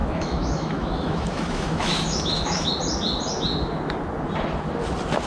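A bird singing: a short two-note call, then a run of about five quick repeated two-part high notes, about three a second, over a faint steady outdoor background. A faint click near the end.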